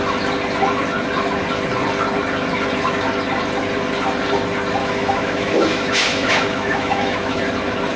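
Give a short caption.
Aquarium water trickling and dripping steadily over a faint, steady hum.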